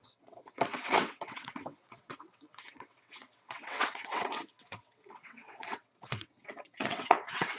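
A cardboard trading-card box being torn open and its foil-wrapped card packs pulled out and stacked, with rustling and crinkling in three heavier bursts about a half, three and a half and seven seconds in.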